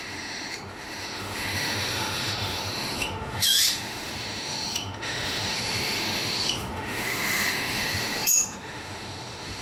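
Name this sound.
lovebird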